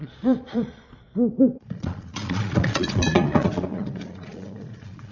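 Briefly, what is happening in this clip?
A run of short pitched calls, several in quick pairs.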